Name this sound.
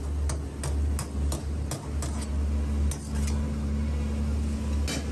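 cooking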